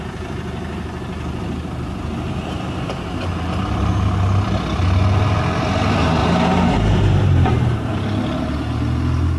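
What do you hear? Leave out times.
Road traffic going past close by, heard from inside a car.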